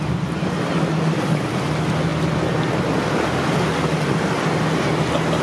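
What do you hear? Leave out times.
A rigid hull inflatable boat's engine running steadily, working against a strong tidal current, over the rush of churning, swirling water and wind.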